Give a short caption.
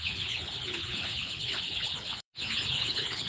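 A crowd of about three-week-old kampung chicks peeping continuously, many thin chirps overlapping at once.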